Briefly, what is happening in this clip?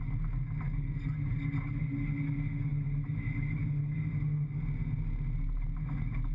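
5.7-litre Hemi V8 of a desert rally car running steadily under load while driving over sand dunes, heard from inside the cabin.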